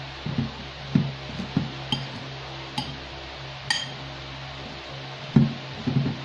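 Metal fork mixing tuna and crushed crackers in a ceramic bowl: irregular dull knocks, with a few ringing clinks where the fork strikes the bowl's side.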